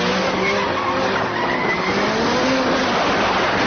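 A car driven hard through a turn: a wavering whine that slowly rises and falls in pitch, over loud rushing road and wind noise.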